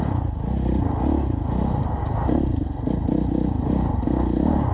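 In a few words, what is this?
dirt bike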